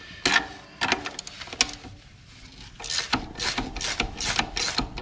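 Steel wrench clinking and clicking against a nut and stud on an Allis-Chalmers HD6 steering clutch hub as the nut is turned: a run of short metallic clicks and knocks, a few at first, then coming closer together over the last couple of seconds.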